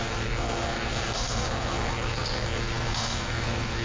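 Computer mouse button clicks, a few sharp ones about a second apart, over a low steady hum. The clicks come from selecting text and right-clicking to copy and paste it.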